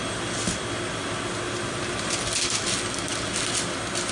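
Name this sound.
paper wrapper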